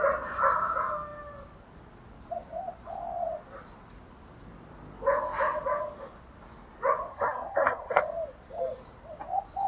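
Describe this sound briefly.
Spotted dove cooing over and over in short repeated phrases. It is a decoy dove's urging call, used to draw wild spotted doves in.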